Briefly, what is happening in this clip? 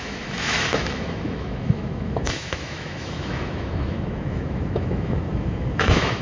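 Aerial fireworks shells bursting overhead: about eight sharp bangs at uneven intervals, each trailing off in echo, over a steady low rumble.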